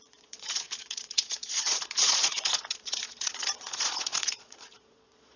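Foil wrapper of a baseball card pack crinkling and tearing as it is opened by hand, a dense crackle that starts about half a second in and stops shortly before the end.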